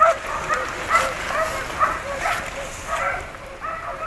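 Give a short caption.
A pack of hunting hounds barking on a wild boar hunt.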